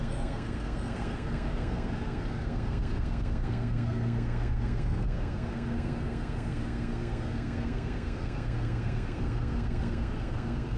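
Steady low rumble of a vehicle, with a low hum that swells and fades several times.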